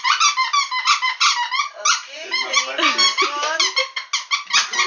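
Squeaky dog toy squeezed over and over, giving short, high-pitched squeaks about three or four times a second.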